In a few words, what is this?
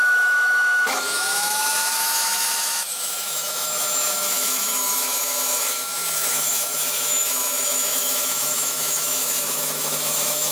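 vacuum cleaner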